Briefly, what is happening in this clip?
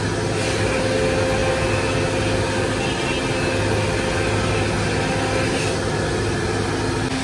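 Spindle motor of a ChenCan M1325AG CNC wood router running with a steady whirring whine while the gantry carries it over the bed.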